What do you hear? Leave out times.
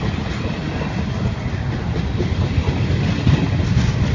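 Locomotive-hauled passenger train passing close by: a steady rumble of coaches rolling past.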